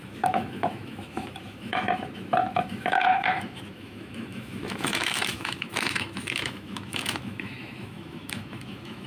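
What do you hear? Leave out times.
Light taps and clicks of a slab of white chocolate compound being handled and set down on a board.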